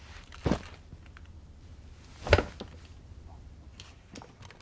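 Two sudden thuds, one under a second in and a louder, sharper one about two seconds later, over a faint steady low room hum.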